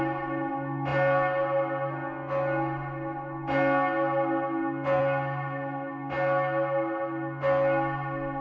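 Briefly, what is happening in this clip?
Large bronze church bell swung for ringing, heard close up in the belfry.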